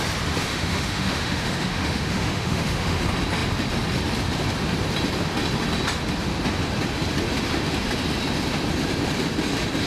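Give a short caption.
Slow freight train of tank cars and covered hoppers rolling past: a steady rumble of steel wheels on the rails, with a few sharp clacks over rail joints.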